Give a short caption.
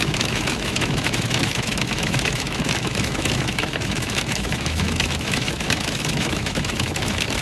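Hail pelting a car's windshield and roof, heard from inside the cabin: a dense, steady clatter of countless small impacts that keeps up without a break.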